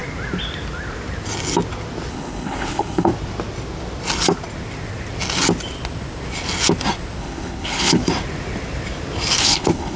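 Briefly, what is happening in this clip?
Insects buzzing, with a thin steady high whine coming and going.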